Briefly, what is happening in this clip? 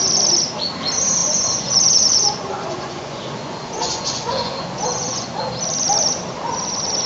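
A flock of Bohemian waxwings calling.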